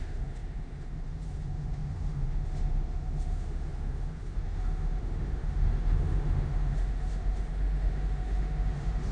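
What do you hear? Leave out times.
Car cabin rumble of engine and tyres while driving.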